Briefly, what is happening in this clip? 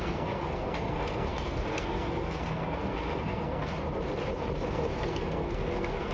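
Funicular car running steadily down its track: a continuous rumble of steel wheels on rails, with a steady faint whine and light scattered clicks.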